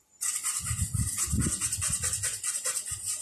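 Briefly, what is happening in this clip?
Small brush scrubbing the circuit board of an Acer 4738 laptop motherboard in rapid back-and-forth strokes, a hissing scratch.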